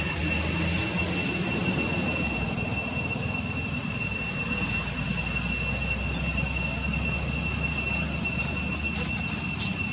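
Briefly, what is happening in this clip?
Cicadas droning.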